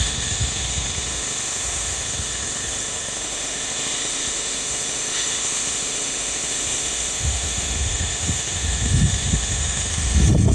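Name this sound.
small engine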